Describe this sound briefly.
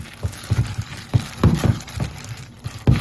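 Minced pork filling being mixed with chopsticks in a stainless steel bowl.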